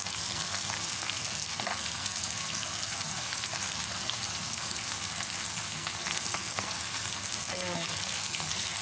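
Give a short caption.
Diced potatoes and carrots sizzling in hot oil in a frying pan, a steady frying hiss.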